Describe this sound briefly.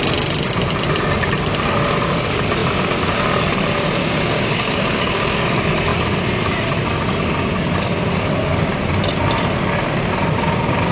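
A stream of vintage two-stroke scooters, Lambrettas among them, running at low speed as they ride past one after another, the engine note swelling and fading as each one passes.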